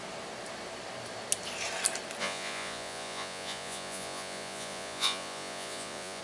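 Metal slotted spoon scooping a juicy shrimp filling out of a pan, with a few sharp clinks of the spoon against the pan, the loudest about four and a half seconds in, over a steady hiss.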